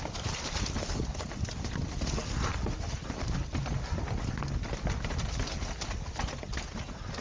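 Mountain bike clattering down a rocky trail: a rapid, irregular run of knocks and rattles as the tyres go over stones, over a heavy low rumble of wind on the camera's microphone.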